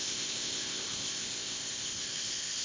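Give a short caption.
Jet engine running steadily: a loud rushing blast with a high, slightly wavering turbine whine over it, and a low rumble that swells and drops several times.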